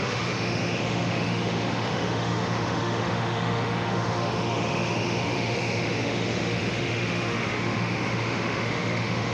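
Single-engine propeller plane in cruise, its engine and propeller running steadily with a low hum under loud, even noise, heard from inside the small cabin.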